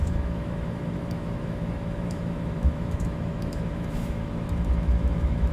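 Scattered computer mouse and keyboard clicks as code is selected, copied and pasted, over a steady background hum with a faint held tone. A few dull low thumps come in between.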